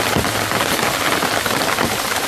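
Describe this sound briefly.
Steady rain falling, a constant hiss made up of many separate drops ticking.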